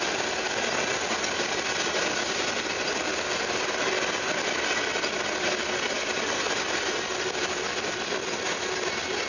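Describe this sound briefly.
A loaded coal train of hopper cars rolling past, its wheels clattering on the rails in a steady rumble.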